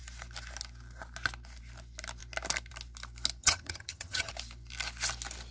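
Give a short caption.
Foil wrapper of a single-card trading card pack being peeled and torn open by hand, crinkling with many small, irregular crackles.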